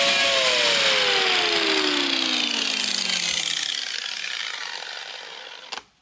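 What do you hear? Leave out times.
Electric angle grinder spinning up and cutting into the hard keratin sheath of a freshly removed cow horn, its whine steady with slight dips under load.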